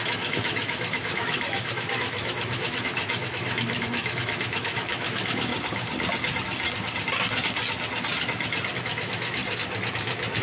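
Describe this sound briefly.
Sliced onions cooking in a steel pot with a steady sizzle, stirred with a metal spoon.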